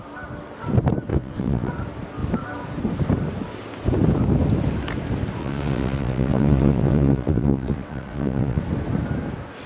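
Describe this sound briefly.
Distant rumble of an Air Canada Rouge Boeing 767-300ER's jet engines as it rolls along the runway, with gusty wind buffeting the microphone.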